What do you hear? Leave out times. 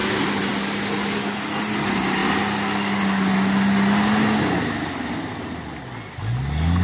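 Nissan Patrol GR Y60 4x4 engine revving hard under load in a deep mud rut.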